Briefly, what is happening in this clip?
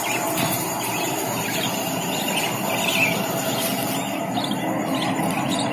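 Budgerigars chirping.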